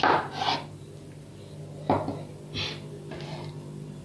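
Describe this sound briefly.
Chef's knife slicing tomatoes on a wooden cutting board: the blade knocks on the board irregularly, sometimes two or three strokes in quick succession, with pauses between.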